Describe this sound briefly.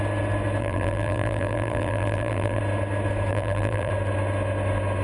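Motorcycle engine running at steady cruising speed with wind rush.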